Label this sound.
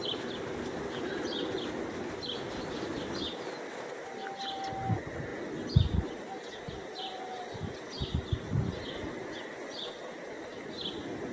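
bird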